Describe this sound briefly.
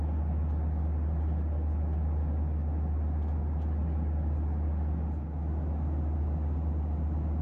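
Steady cabin noise inside a Boeing 737 in flight.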